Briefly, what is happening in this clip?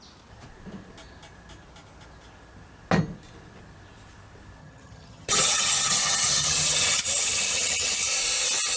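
Powder-coating gun spraying powder with a steady hiss.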